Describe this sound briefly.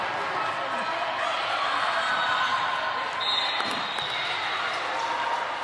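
Indoor volleyball rally in a gym: a busy mix of players and spectators calling out, with a few sharp thuds of the ball being hit.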